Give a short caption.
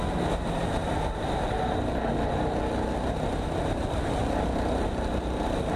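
Audi R8 LMS race car's V10 engine running at low speed.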